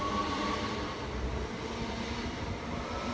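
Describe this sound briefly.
Great Northern electric multiple unit moving through the station, its traction motors whining in several tones that slowly rise in pitch as it gathers speed, over a low rumble of wheels on rail.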